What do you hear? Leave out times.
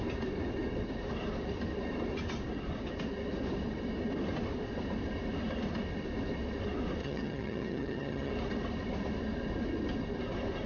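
Railroad motorcar (track speeder) running along the rails: steady engine and wheel noise with a steady high whine over it. Occasional clicks come from the wheels crossing rail joints.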